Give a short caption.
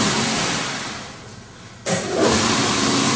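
Clean Cut flatbed roller die cutter running a manual-mode cycle.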